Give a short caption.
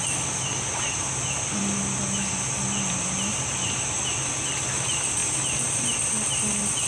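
Night-time insect chorus: crickets keep up a steady high-pitched drone.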